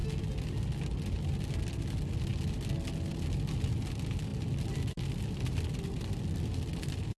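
Rain drumming on a moving car, heard from inside the cabin: a steady rush of rain on the windscreen over deep road and engine noise. The sound cuts off abruptly near the end.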